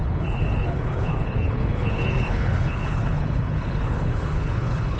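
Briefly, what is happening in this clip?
Busy city street traffic: a steady rumble of passing engines, with brief horn toots now and then.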